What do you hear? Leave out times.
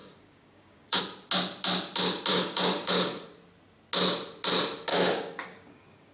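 Hammer blows on a workpiece of wood, each with a short metallic ring. There are two blows.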